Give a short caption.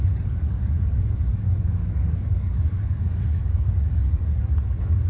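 Double-stack intermodal train cars rolling past with a steady low rumble of wheels on rail.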